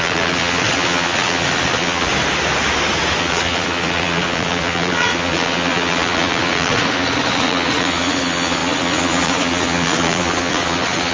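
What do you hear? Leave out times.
Loud, steady rushing of floodwater and rain over a flooded street, with vehicle engines running underneath.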